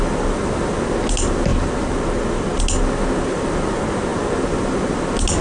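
Computer mouse clicking: a few short, sharp clicks, mostly in quick pairs, spaced out over several seconds, against faint room tone.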